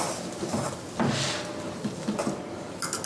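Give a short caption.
Small plastic cups slid and tapped on a wooden cutting board, giving soft scraping and light knocks.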